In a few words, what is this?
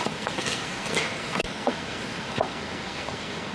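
rocks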